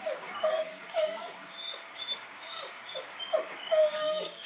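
Rottweiler whining in a string of short whines, several falling in pitch, with a longer, louder one about four seconds in.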